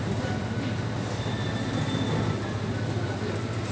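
Steady hum of a supermarket's refrigerated freezer cases and store ventilation, with faint voices of other shoppers in the background.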